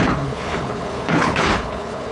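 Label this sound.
MIG welder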